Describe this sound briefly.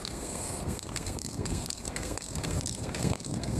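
Aerosol spray paint can hissing as paint is sprayed onto a canvas, with scattered sharp clicks and taps.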